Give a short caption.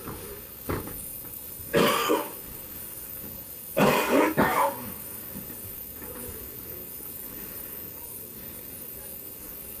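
A person coughing.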